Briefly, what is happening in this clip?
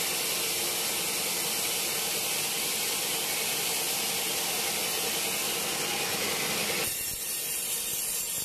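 Vertical band sawmill blade cutting lengthwise through a large teak log, a loud, steady sawing noise over the running machine. The tone shifts abruptly a few times.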